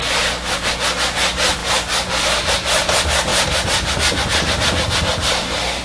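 Whiteboard eraser scrubbing back and forth across a whiteboard, in quick, even strokes about five a second, wiping off marker writing.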